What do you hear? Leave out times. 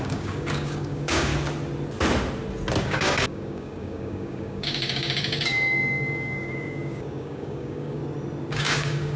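Steady hum of refrigerated drink vending machines, broken by scattered knocks and clunks as a cardboard box is handled and the metal flap of the machine's pickup slot is pushed open.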